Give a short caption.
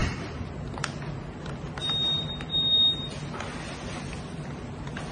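Origami paper being handled and folded.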